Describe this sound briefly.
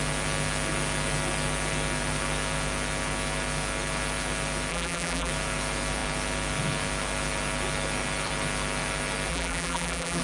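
Steady electrical mains hum with a faint hiss, low in level, picked up on the recording's audio line.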